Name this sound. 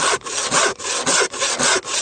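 handsaw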